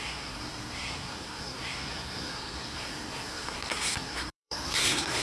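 Steady, high-pitched chorus of crickets and other insects in the woods, with a few sharp clicks a little before the end and a brief dropout where the recording cuts.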